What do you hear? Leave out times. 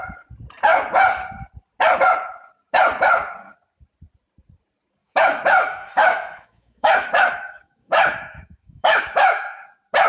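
Small dog barking repeatedly at a cat, in quick runs of two or three barks.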